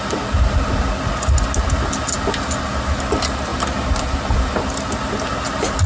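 Light clicks, taps and a few dull knocks of hands handling small parts and tools on a partly stripped chainsaw on a workbench.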